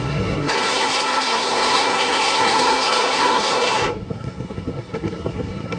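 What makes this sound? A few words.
train horn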